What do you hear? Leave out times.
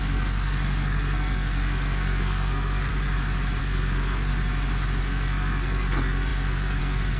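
Toyota Tarago van's engine idling steadily, with the air-conditioning compressor engaged while refrigerant is charged into the system.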